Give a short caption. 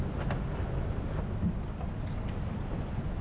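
Boat motor running steadily.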